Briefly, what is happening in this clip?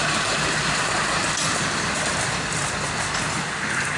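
Miniature-railway locomotive and loaded ballast wagon running along the track and away, a steady rumble of wheels on rail with a low hum.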